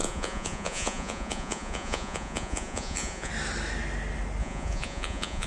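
A quick run of sharp clicks, about five a second, then a pause of a second and a half and another short run near the end, over a steady low hum.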